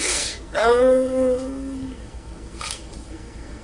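A woman's voice holding one note for about a second, the loudest sound here, between two short scrapes of a metal spoon scooping granulated sugar from a plastic tub.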